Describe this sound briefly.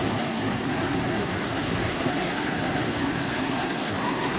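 Yanmar AW82V rice combine harvesters working the crop: engine and threshing machinery running steadily and unbroken.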